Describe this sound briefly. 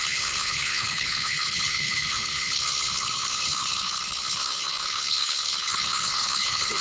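Clockwork spring motor of a miniature wind-up toy computer running, a steady high whirring hiss as the wound spring unwinds.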